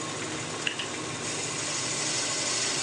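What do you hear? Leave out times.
Metal lathe running with an 8.5 mm twist drill spinning in its spindle: a steady motor and gear hum.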